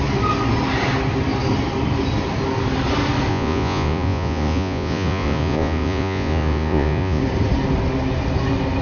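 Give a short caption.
Freight wagons of an engineers' train rolling slowly past: a steady rumble with wheels clacking over rail joints.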